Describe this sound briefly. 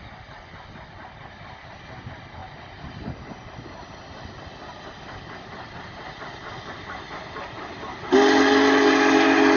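Union Pacific Big Boy No. 4014, a 4-8-8-4 articulated steam locomotive, growing louder as it approaches.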